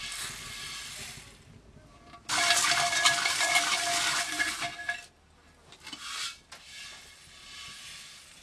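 Roasted rice grains poured from a black iron pan into a wooden bowl of popped corn: a rushing patter of small grains in three spells, the middle one loudest.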